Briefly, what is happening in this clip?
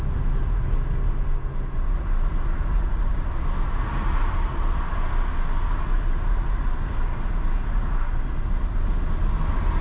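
Steady low rumble of a car's engine and tyres driving at road speed, heard from inside the car.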